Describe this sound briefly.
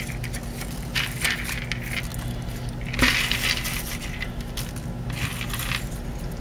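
Popped popcorn rustling and loose unpopped kernels clicking and rattling against a microwave bowl as the popcorn is scooped out by hand.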